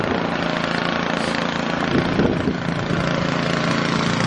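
Snowblower engine running steadily at a constant speed, loud.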